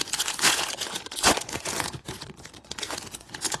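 Foil wrapper of a Pokémon trading card booster pack crinkling as it is torn open and the cards pulled out: a dense run of crackles, loudest about half a second and one and a half seconds in.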